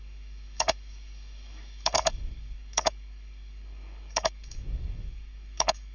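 Computer mouse clicks, each a sharp press-and-release pair, about six times over several seconds, over a faint steady electrical hum.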